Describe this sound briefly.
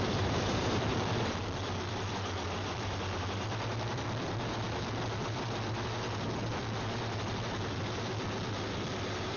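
JJRC H98 toy quadcopter's electric motors and propellers whirring steadily in flight, the pitch wavering slightly as the throttle changes.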